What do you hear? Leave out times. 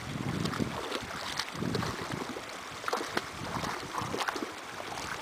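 A dog wading and splashing through shallow lake water at the shore.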